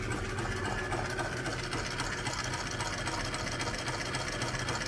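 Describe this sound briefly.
Meat grinder running steadily, its auger turning.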